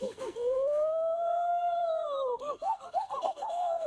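A high-pitched human voice, a long drawn-out call that rises and falls, then a quick run of short laugh-like syllables in the second half.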